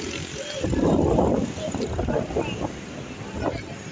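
Rumble and buffeting on the microphone over a low steady drone, loudest from about a second in, with indistinct voices.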